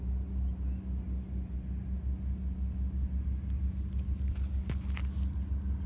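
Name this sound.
rumble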